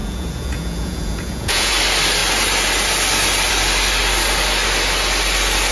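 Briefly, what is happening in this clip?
Steam locomotive 45231, an LMS Black Five 4-6-0, letting off steam while standing.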